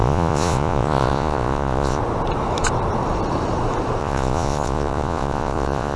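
Rushing river water below a bridge, with the low hum of a passing vehicle fading out after about five seconds. A few light clicks come from a spinning reel being cranked as a hooked trout is reeled up.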